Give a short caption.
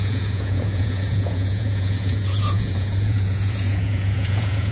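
Portable concrete mixer running with a steady low hum.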